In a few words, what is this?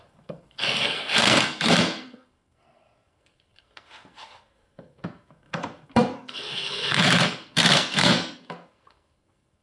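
power drill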